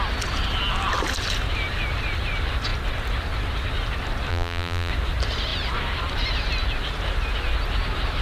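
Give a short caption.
A flock of birds calling.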